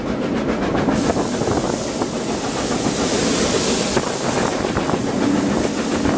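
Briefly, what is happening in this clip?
Steam locomotive working hard at the head of the train, heard from an open carriage window: a run of exhaust beats with wind rushing past and the coach wheels clicking over the rail joints.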